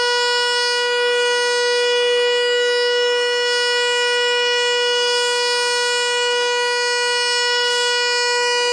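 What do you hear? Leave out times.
American Signal T-112 electromechanical outdoor warning siren sounding a steady alert tone, holding one pitch with a long string of overtones.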